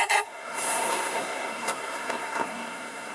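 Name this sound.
tram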